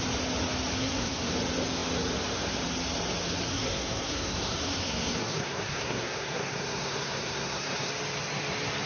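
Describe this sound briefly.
High-pressure water jet from a car-wash lance spraying onto a motorcycle: a steady hiss with a low steady hum underneath.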